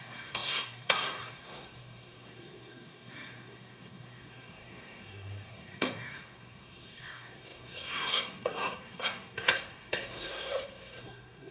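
Metal serving spoon scraping and clinking against a cooking pot while cooked okra is spooned into a bowl: a couple of sharp clinks about half a second in, one more midway, and a run of scrapes and clinks near the end.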